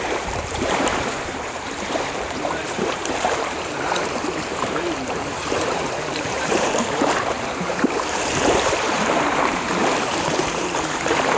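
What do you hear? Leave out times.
Shallow water lapping and sloshing around the legs and hull in the shallows of a sandy beach, a steady wash that swells into a few stronger splashy surges.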